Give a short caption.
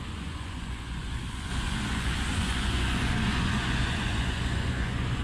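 Road traffic on a wet road: double-decker buses and cars driving past, their tyres hissing on the wet surface over a steady engine rumble.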